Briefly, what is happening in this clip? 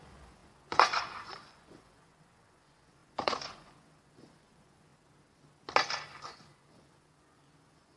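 A training longsword striking a wooden pell.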